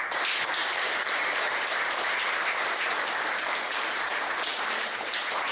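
Audience applauding, breaking out suddenly just after the start and holding steady and loud.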